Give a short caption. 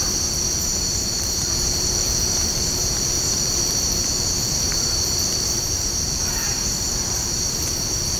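Steady high-pitched chorus of night insects, likely crickets, with an unbroken trill. A faint low steady hum sits beneath it.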